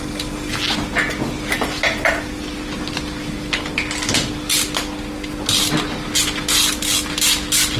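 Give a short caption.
Hand-tool work on a diesel engine's cylinder head while the compression gauge is moved from one cylinder to the next.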